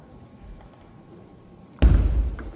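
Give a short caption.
Table tennis play in a hall.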